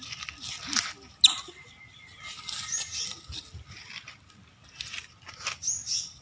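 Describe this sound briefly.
Scattered short, high-pitched chirps and squeaks, about a dozen.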